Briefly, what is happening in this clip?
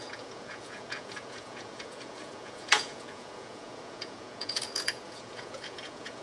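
Metal parts and tools being handled, clinking and tapping.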